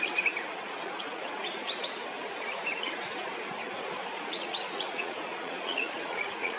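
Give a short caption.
Waterfall rushing steadily, with birds chirping now and then over it.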